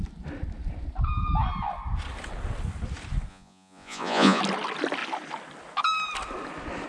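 Wild birds honking: a short run of calls a little over half a second in and another about five and a half seconds in. Between them a kayak paddle splashes into the water.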